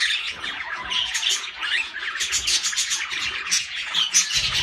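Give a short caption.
Several budgerigars chattering and squawking without pause, many quick warbling calls overlapping.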